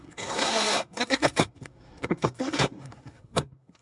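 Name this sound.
electric screwdriver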